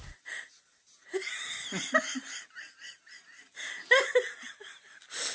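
A person laughing in short spurts, loudest about four seconds in, after a brief low wind rumble that cuts off at the start.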